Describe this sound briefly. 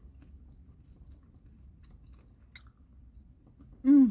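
Close-up chewing and biting of fried chicken, soft and wet, with a few faint clicks.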